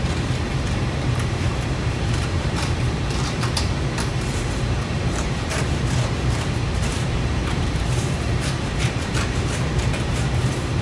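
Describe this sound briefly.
Scissors cutting through folded construction paper: scattered light snips and paper rustling over a steady low room hum.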